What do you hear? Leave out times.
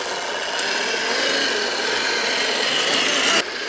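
Electric motor and gearbox of a 6x6 scale RC truck whining as it crawls through mud and water, the pitch wavering up and down with the throttle.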